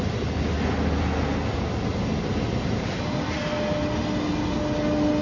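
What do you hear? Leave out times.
Welded steel pipe mill running: a steady, loud mechanical din from the roll stands as the pipe feeds through, with a low hum that comes and goes.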